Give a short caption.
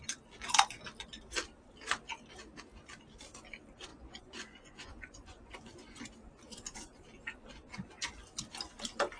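Irregular small clicks and taps.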